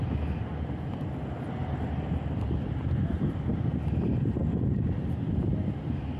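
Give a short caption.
Crawler crane's diesel engine running steadily as it lowers a precast concrete bridge girder.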